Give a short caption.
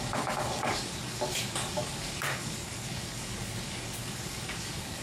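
Bacon frying in a pan with a steady sizzle.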